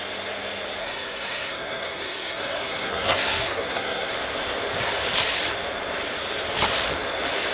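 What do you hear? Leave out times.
Vintage Hot Wheels motorized booster stations whirring steadily as die-cast cars race around orange plastic track.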